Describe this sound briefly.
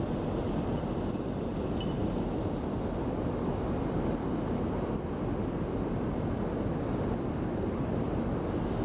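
Heavy construction machinery running.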